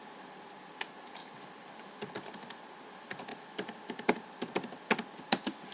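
Typing on a computer keyboard: irregular single keystrokes and short quick runs, starting about half a second in and coming thickest in the second half.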